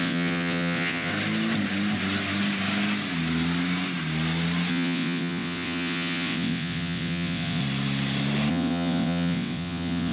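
Jeep Wrangler YJ's engine revving up and down as its tyres churn through deep swamp mud, the pitch dropping about six and a half seconds in and climbing again near the end.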